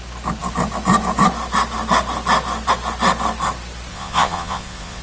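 Small dovetail saw cutting an angled shoulder on a wooden tenon: quick, regular back-and-forth strokes, about three a second, which stop a little under four seconds in, followed by two more strokes after a short pause.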